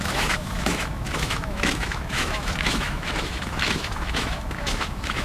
A stroll through Tineretului Park in the early evening of January 21st, 2019: nature sounds combined with traffic hum in the background, police & ambulance sirens, close footsteps and voices of passerby. Using a SuperLux S502 ORTF Stereo Mic plugged into Zoom F8.